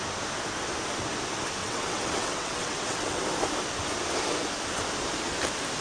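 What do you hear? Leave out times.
Footsteps rustling through leaf litter and low plants on a woodland trail, faint over a steady hiss, with a few soft ticks.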